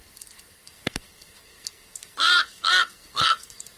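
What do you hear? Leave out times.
Common raven calling: short, hoarse croaks in four runs of two or three.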